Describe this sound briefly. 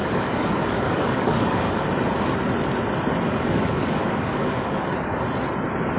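Car cabin noise while driving.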